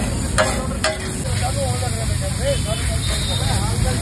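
Metal spatula clinking and scraping on a large flat iron griddle while chopped tomato-onion masala sizzles, with two sharp clinks in the first second or so.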